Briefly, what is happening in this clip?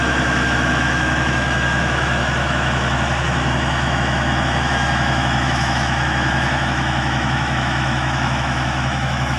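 Komatsu GD555 motor grader's diesel engine running steadily as the machine creeps forward, its blade spreading crushed-stone aggregate, with a broad gravelly hiss over the engine tone.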